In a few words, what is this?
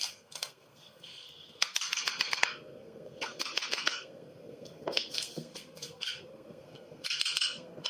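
wood paring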